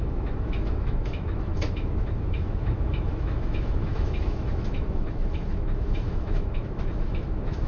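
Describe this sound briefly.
Scania-powered Caetano Levante coach on the move, heard from the cab: a steady low engine and road rumble.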